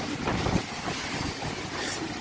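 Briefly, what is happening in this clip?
Tropical-storm wind gusting and buffeting the microphone: a noisy rush that swells and eases with the gusts.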